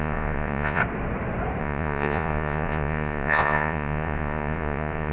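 A spoon stirring and dropping thick yogurt raita in a bowl, with a few light clicks and taps as it knocks the bowl: a cluster about halfway through and one near the end, over a steady low hum.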